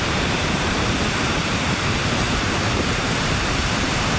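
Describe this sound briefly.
Glacier-fed Shdugra waterfall pouring down a rock face and crashing onto boulders: a loud, steady rush of falling water.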